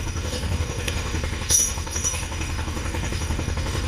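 An engine running steadily at idle with an even low pulsing, and a brief metallic clink a little under two seconds in.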